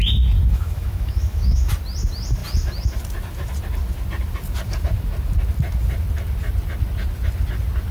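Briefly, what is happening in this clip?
Dog panting over an uneven low rumble, with faint clicks scattered through.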